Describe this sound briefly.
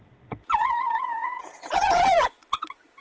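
High-pitched voice squealing in two long, wavering cries.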